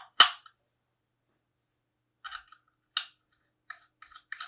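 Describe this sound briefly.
Sharp clicks of small metal parts of a telescope filter wheel being handled and fitted.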